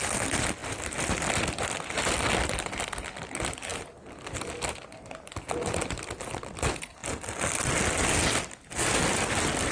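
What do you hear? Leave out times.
Clear plastic packaging bag crinkling and rustling as it is cut open and pulled off a fabric baby carrier.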